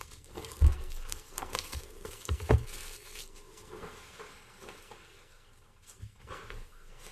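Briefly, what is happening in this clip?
Hands handling a cardboard trading-card box and its cards.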